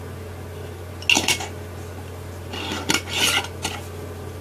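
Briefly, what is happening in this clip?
Light clinking and clattering of small hard objects in four short bursts.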